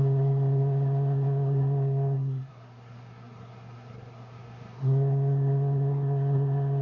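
Two long blasts of a low ship's horn, each about two and a half seconds, a couple of seconds apart, holding one steady pitch.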